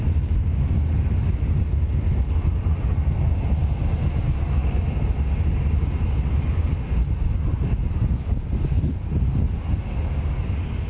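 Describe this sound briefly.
Falcon 9 first stage's nine Merlin engines heard from the ground during ascent as a steady, deep rumble.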